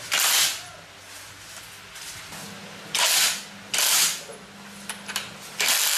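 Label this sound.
hiss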